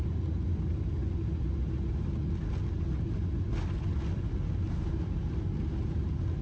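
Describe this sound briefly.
Cabin noise of a Boeing 777-300ER under takeoff power: its GE90-115B turbofans make a loud, steady low rumble through the fuselage, with a few faint knocks here and there.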